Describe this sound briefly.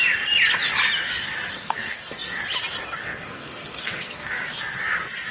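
Budgerigars chattering and warbling: a continuous stream of short chirps and clicks, with a few sharper, louder calls.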